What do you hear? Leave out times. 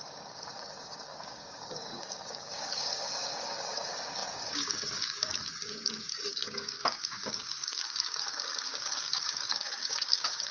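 Hot oil sizzling steadily in a kadai as bottle gourd pakoras deep-fry.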